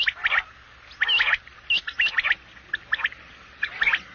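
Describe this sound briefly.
Quail calling over and over: short, sharp notes in quick clusters, one group after another with brief pauses between.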